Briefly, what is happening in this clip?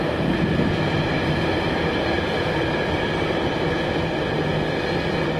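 Freight train rolling past.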